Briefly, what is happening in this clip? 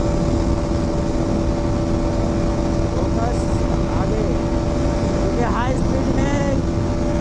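Motorcycle engine running at a steady high speed on the highway, holding an even pitch throughout, under heavy wind rush on the microphone.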